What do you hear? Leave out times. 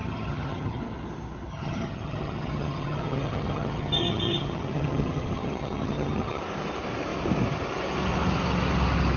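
Mercedes-Benz Axor 2529 refrigerated box truck driving up and past, its diesel engine running throughout.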